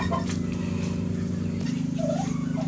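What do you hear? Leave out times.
A motor running steadily with a low, even hum.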